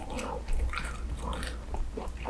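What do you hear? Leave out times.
Fried churros being bitten into and chewed, a dense run of crisp crunches and crackles with chewing in between.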